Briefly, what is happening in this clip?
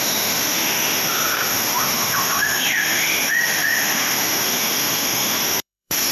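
Tropical forest ambience.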